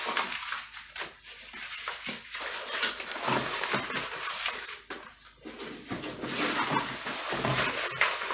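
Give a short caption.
Paper fire burning in a small fireplace, crackling and rustling as crumpled paper is pushed into the flames.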